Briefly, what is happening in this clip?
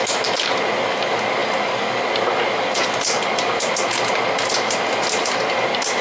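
Scattered light clicks and taps of kitchen containers and utensils against a stainless steel pot of water.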